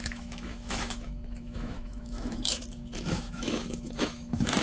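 A person chewing thick kettle-cooked sea salt potato chips, with scattered crunches. A rustle of chip bags starts near the end.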